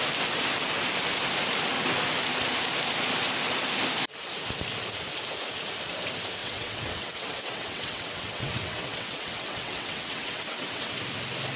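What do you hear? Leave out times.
Heavy rain pouring down in a steady, loud hiss.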